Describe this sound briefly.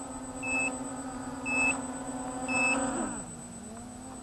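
A small quadcopter hits the ground with a thump.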